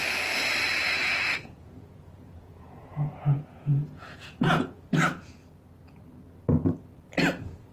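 A sub-ohm vape tank firing during a long draw, giving a steady hiss for about two seconds. A breathy exhale follows, then four sharp coughs from the harsh hit of salt nicotine vaped in a sub-ohm tank.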